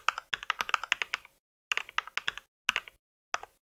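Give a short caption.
Typing on a mechanical keyboard.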